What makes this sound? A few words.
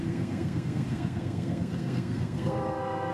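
train horn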